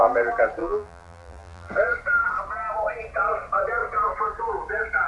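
A ham radio operator's voice on the 20 m band, played through a small receiver's speaker. It sounds thin and band-limited, like single-sideband speech, with a pause of about a second near the start.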